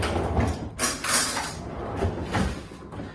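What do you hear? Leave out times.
Kitchen handling noises of making a mug of tea.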